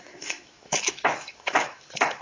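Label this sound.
cat chewing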